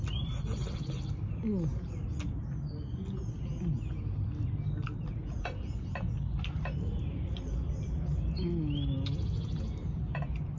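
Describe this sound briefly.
Small birds chirping repeatedly over a steady low background hum, with sharp clicks of a metal fork against a ceramic baking dish and the sounds of spaghetti being eaten.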